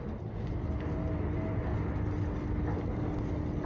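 Wind on the microphone and tyre rumble from a moving bicycle, a steady low noise, with a faint steady hum running under it.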